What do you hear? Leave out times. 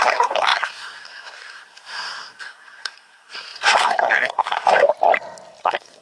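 Water splashing and bubbling in irregular bursts, about a dozen of them.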